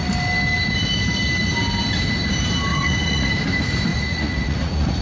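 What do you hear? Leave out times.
Freight train's steel wheels squealing against the rail.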